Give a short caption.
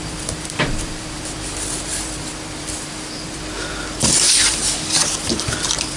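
Cardstock rustling and sliding, with irregular small clicks as thin metal cutting dies and paper pieces are handled and laid on an acrylic cutting plate.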